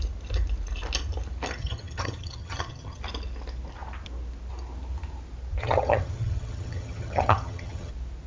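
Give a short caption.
Close-miked chewing and wet mouth clicks.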